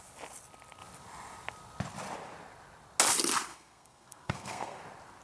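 Handgun shots: four loud, sharp reports at an even pace, each about a second apart, with a short ring after each.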